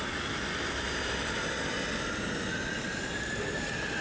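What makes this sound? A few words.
fire engine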